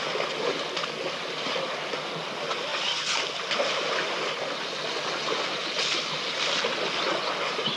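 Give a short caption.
African elephants wallowing in wet mud at the water's edge.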